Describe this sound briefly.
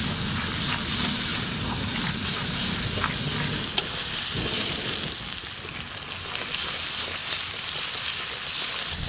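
Sliced shallots, garlic and chillies sizzling in hot oil in a wok, stirred with a wooden spatula that clicks against the pan a few times.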